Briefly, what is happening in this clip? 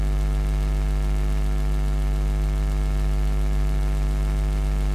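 Steady electrical mains hum.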